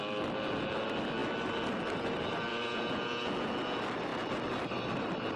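Pit bike's small engine running steadily, with wind rushing over the microphone.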